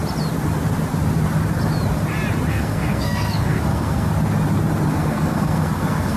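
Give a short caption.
Waterfowl calling by a lake.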